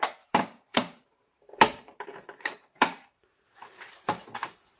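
Plastic latch clamps around the head of an Aquael Ultramax 2000 canister filter being unsnapped by hand: a series of sharp, irregularly spaced clicks and knocks.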